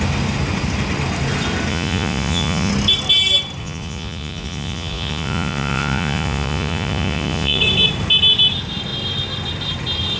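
Busy street traffic running steadily, with a vehicle horn giving one short honk about a third of the way in and a quick series of short beeps near the end.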